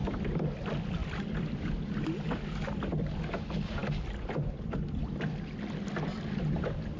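Small waves lapping against a kayak's hull, with irregular light knocks and splashes about once or twice a second over a steady low rumble of water and wind.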